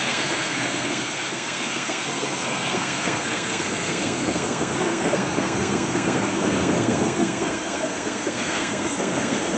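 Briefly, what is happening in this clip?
Loaded freight train of covered hopper cars rolling past, with a steady clatter of steel wheels over the rails.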